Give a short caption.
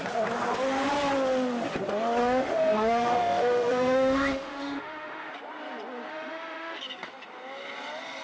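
Audi Quattro Group B rally cars' turbocharged five-cylinder engines at full throttle, the pitch climbing and dropping over and over as the cars change gear.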